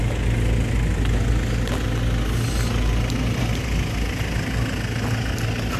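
Ford Transit van's diesel engine idling steadily.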